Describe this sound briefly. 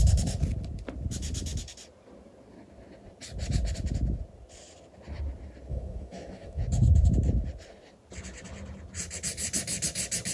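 Felt-tip marker scratching back and forth across paper in bursts of quick strokes. Several dull low bumps come in between.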